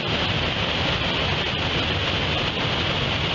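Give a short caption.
Waterfall cascading over rocks into rapids: a loud, steady rush of falling water that does not change.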